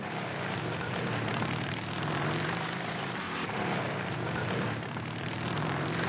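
Motorcycle engines running together in a steady drone, the pitch wavering up and down a little as they climb over rough ground.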